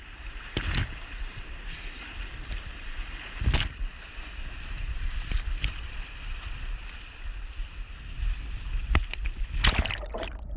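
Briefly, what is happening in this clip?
Water rushing and splashing around a K1 racing kayak paddled through rough, choppy river water, with wind rumbling on the microphone.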